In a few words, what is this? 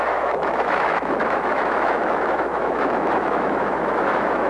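explosions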